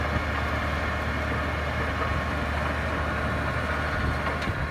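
Tractor engine running steadily under load while it drives and pulls an Alpego Poker 500 rotary tiller working the soil. The sound begins to fade near the end.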